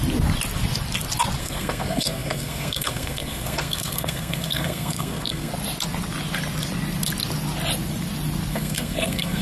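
Close-up eating sounds: chewing and biting meat off oxtail bones, with scattered small sharp clicks and smacks throughout, over a faint steady low background.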